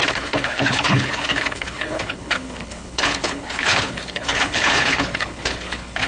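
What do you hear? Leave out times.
Stiga table hockey game in play: a rapid, irregular clatter of the control rods being pushed, pulled and spun, with the plastic players knocking about on the table.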